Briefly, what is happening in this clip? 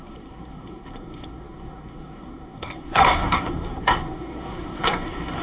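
Metal cookware clanking on the stove.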